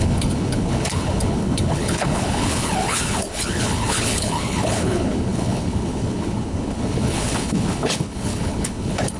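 Car engine idling heard from inside the cabin as the car comes to a stop and sits parked, with a run of sharp clicks and knocks in the second half.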